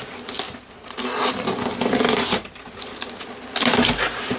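Hobby knife slicing packing tape on a cardboard box, with crinkling tape and cardboard scraping under the hands. A louder rasping tear about four seconds in.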